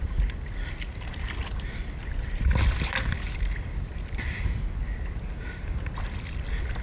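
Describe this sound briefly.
Choppy water sloshing and lapping close to the microphone around a kiteboarder floating in deep water.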